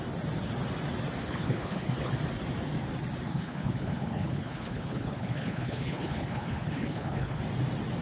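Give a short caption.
Steady rushing outdoor background noise.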